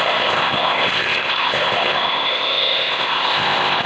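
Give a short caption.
Electric hand mixer running steadily with a motor whine, its beaters whisking eggs and sugar in a bowl until the mixture turns pale and fluffy.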